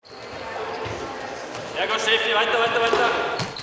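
Sports hall sound of a children's indoor football game: the ball knocking on the wooden floor, with children's voices calling out from about two seconds in, echoing in the large hall.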